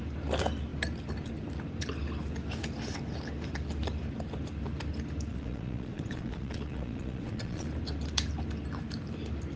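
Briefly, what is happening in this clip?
Close-miked eating sounds: chewing and wet mouth noises from spoonfuls of bathup, a Bhutanese noodle soup. An occasional sharp clink of a metal spoon against a ceramic bowl comes in.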